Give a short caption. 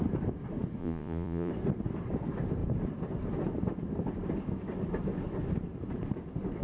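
Steam train running along the track: a loud, steady rumble with fine rattling from the wheels and cars, heard close beside the locomotive.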